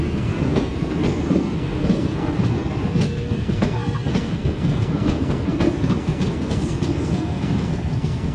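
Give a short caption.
Tokyu 8500-series electric commuter train pulling into the station, a steady heavy rumble with wheels clicking over rail joints and points.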